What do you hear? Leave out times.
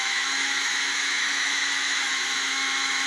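Electric mixer grinder dry-grinding roasted gram, sugar, cashews and cardamom into powder.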